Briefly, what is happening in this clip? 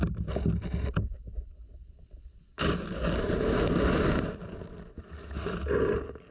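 Irregular knocks, scrapes and water sloshing picked up by a GoPro inside its waterproof housing as it is dipped and moved about in a shallow river.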